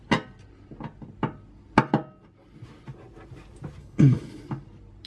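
Small crosshead screwdriver clicking and knocking against the metal fan cover and its screws inside an oven, several sharp clicks in the first couple of seconds. A short exhale about four seconds in.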